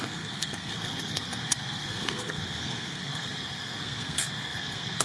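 Steady high insect drone, with a few scattered light clicks and ticks, about half a dozen, over it.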